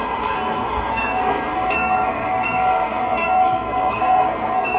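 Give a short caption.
O scale model diesel locomotives running on the layout, their onboard sound systems playing a steady diesel engine drone with a bell ringing in an even repeating beat, over the rolling of wheels on three-rail track.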